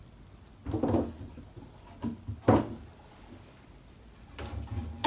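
Heavy Douglas fir boards being lifted and set down on bar clamps: a handful of dull wooden knocks and thuds, the sharpest just under three seconds in and another near the end.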